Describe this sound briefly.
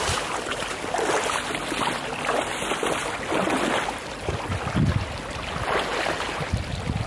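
Wading boots sloshing and splashing through a shallow, fast stream, step after step, over the steady rush of the running water.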